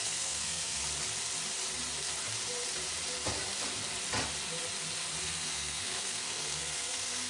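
Two oiled, salted rump steaks searing on their first side in a hot, dry grill pan, with a steady sizzle. Two short clicks come about three and four seconds in.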